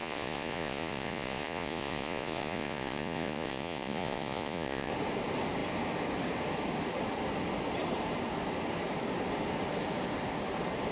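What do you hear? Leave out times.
Vertical turret lathe running, its rotating table turning a large metal ring while the tool cuts: a steady mechanical rumble and whir with faint scattered clicks.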